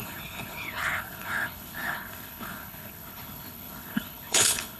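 A single sharp shot from an LB-600 spring-piston air rifle about four and a half seconds in, a test shot while zeroing the scope. Before it, crows caw several times.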